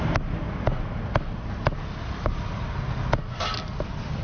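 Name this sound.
knife chopping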